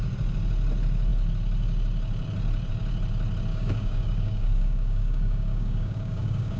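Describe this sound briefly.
Roll-off truck's engine running steadily at low revs, heard from inside the cab as the truck is manoeuvred slowly into position.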